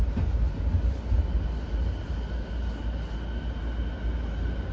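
Inside a JR 209 series 500 electric commuter car: a steady low rumble from the running gear. A little past halfway, the traction motors' thin whine comes in and begins to climb in pitch as the train accelerates away from the station.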